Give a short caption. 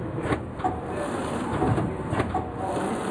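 BBM FP500HSE automatic film bundling machine running: a steady mechanical clatter with irregular sharp clacks and knocks as it wraps film around empty cardboard boxes.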